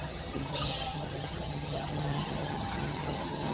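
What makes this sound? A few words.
factory machinery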